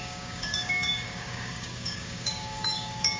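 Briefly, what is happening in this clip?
Chimes ringing.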